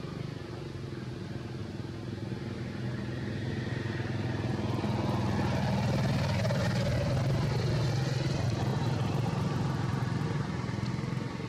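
A motor vehicle's engine running, growing louder over several seconds and then dropping off sharply near the end.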